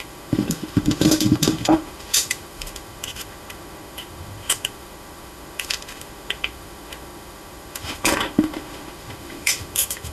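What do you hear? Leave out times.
Hand tools clicking and tapping as wire is bent with locking pliers and needle-nose pliers: scattered small metallic clicks.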